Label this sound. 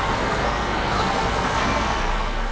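tow tractor engine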